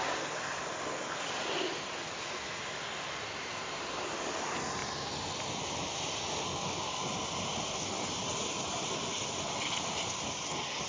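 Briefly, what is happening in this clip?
Ballorex B7KS-CW130 high-pressure washer spraying a continuous jet of water onto a car's body and wheels, a steady hiss.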